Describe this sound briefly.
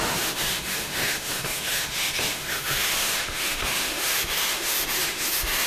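Handheld whiteboard eraser rubbing back and forth across a whiteboard, wiping off marker writing in quick repeated strokes.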